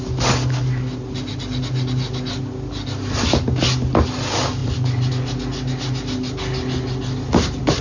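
Pencil and eraser scratching and rubbing on a painted canvas in a few short strokes, over a steady low hum.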